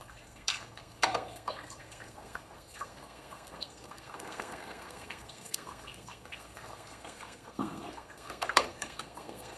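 A long wrench on a Toyota 1ZZ-FE's serpentine belt tensioner: light metallic clicks and knocks as it is fitted and levered to slacken the belt, with a soft rubbing stretch in the middle, engine off.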